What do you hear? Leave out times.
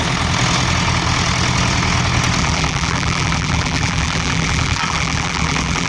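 Small vintage grey Ferguson tractor engine running steadily while pulling a mounted plough through stubble.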